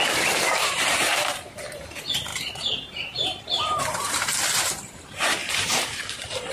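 Leaves and thin vine stems rustling and swishing as yanang vines are pulled down from saplings and their leaves stripped by hand, in bursts near the start and again a little past halfway. A few short bird chirps come in between.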